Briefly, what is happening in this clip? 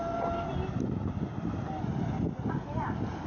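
A small passenger ferry's engine running as it passes close by, with the wash of its wake, wind on the microphone and people's voices in the background.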